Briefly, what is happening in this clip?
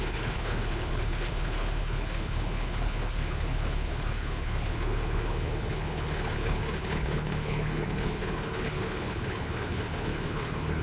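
Ford Pinto 2.0-litre four-cylinder engine with an unleaded cylinder head, idling steadily in a Robin Hood Series 3 kit car.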